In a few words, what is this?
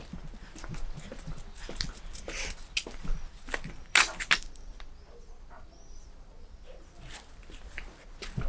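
handling noise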